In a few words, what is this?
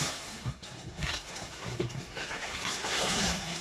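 plastic bag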